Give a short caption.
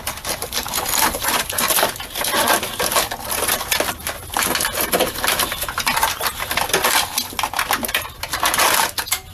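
Hand tools and plastic and metal engine-bay parts clicking and rattling, unevenly and almost without pause, as wiring and the fuse and relay box are worked loose from a car's engine bay.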